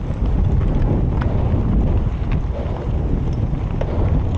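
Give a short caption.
Wind buffeting a helmet-mounted camera's microphone over the rumble of a mountain bike rolling fast across rocky ground, with scattered small clicks and rattles.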